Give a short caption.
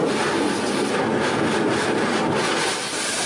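Car-wash water spraying against the car's windows and body, heard from inside the car as a steady rushing hiss.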